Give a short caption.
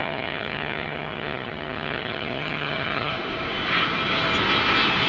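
Boeing 777-200LR's GE90 turbofans on final approach, growing steadily louder as the jet comes close and passes, with a whining tone that slowly drops in pitch after the loudest point.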